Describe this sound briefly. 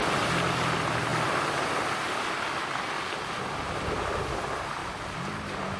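Mitsubishi Pajero Sport's engine running under load through deep mud, its note rising and falling in stretches, over a steady hiss of tyres churning and spraying mud and water.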